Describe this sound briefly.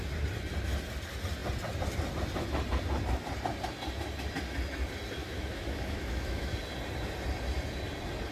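Freight train cars rolling past: a steady rumble with wheels clicking over rail joints.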